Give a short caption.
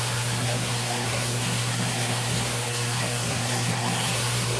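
A steady low mechanical hum from a running motor or pump, even in pitch and level.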